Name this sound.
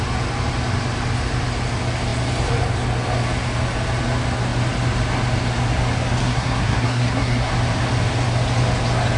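hum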